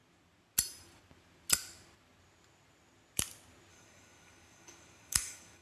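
Brass Zippo lighter's hinged lid clicking open and shut: four sharp metallic clinks with a brief bright ring, the first two about a second apart and the last two about two seconds apart.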